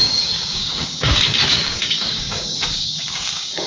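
Insects chirring faintly in the background, with one sharp knock about a second in and a few lighter clicks after it.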